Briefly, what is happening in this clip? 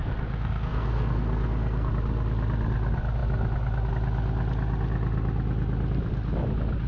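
Steady low drone of a fishing boat's engine running, with sea water washing against the hull and small knocks from the rods and gear on deck.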